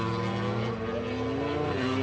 Donington Park Circuit, Derby, United Kingdom - British Motorcycle Grand Prix 2005 ... MotoGP FP3 (contd)
British Motorcycle Grand Prix 2005 ... MotoGP ... FP3(contd) ... Donington ... commentary ... one point stereo mic to minidisk ...
23 August